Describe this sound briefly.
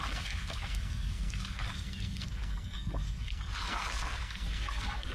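A small engine running steadily in a low drone, with water splashing and trickling over it at irregular moments.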